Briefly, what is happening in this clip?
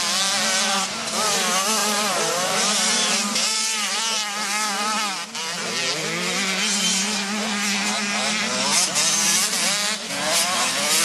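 Motocross bikes racing on a dirt track, several engines overlapping as they rev up and down through the gears, their pitch rising and falling continually over a steadier engine drone.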